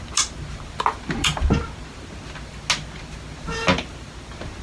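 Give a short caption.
Irregular light taps and clicks, more than a dozen at uneven intervals, from hands and fingers striking each other and the face and body while signing in sign language.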